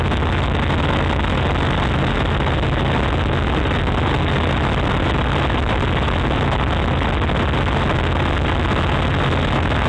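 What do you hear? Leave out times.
Ultralight aircraft engine and propeller running at a steady cruise setting, heard from inside the cockpit: a loud, unchanging drone.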